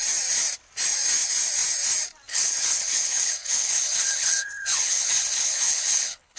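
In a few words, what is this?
coucal chick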